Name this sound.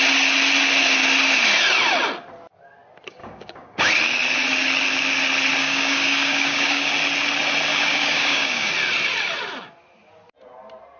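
food chopper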